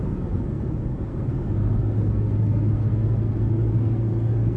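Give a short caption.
Car driving at freeway speed: steady tyre and road noise with a low drone that comes and goes.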